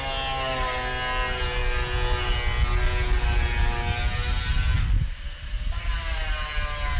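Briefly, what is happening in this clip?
Angle grinder with a cut-off wheel cutting sheet metal on a car's roof pillar, its motor whine dipping briefly a few times as the disc bites and lifts.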